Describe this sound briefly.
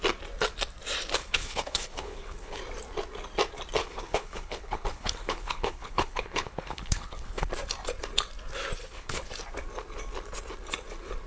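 Close-miked biting and chewing of crumb-coated, deep-fried food on bamboo skewers (Chinese zha chuan), a dense, irregular run of crisp crunches.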